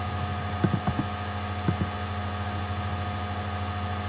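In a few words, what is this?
computer keyboard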